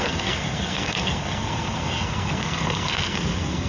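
Steady low outdoor rumble with a few faint clicks and ticks, one sharper click about a second in.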